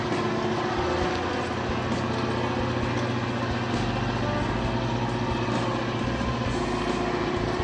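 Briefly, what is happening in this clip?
Steady mechanical hum of a squid-fishing boat's engine and deck machinery running, a constant drone with a held tone.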